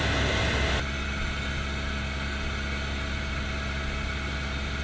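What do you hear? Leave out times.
Helicopter heard from inside the cabin in flight: a steady drone of rotor and engine with a constant low hum and a few steady higher tones.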